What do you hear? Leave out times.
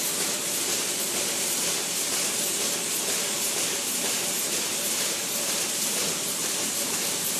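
Automatic square-bottom paper bag making machine running at speed, a steady rhythmic mechanical clatter.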